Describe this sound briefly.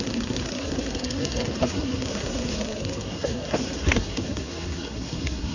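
Bicycle ride on an asphalt path heard from the rider's phone: a steady low rumble of tyres and wind on the microphone.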